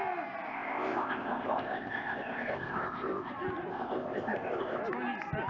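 Crowd of spectators cheering and shouting at a goal, many voices at once.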